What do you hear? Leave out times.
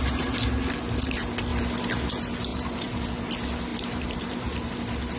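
Close-up chewing and crunching of raw cucumber and tomato salad.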